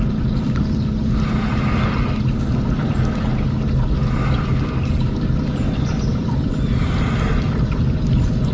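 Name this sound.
trolling motor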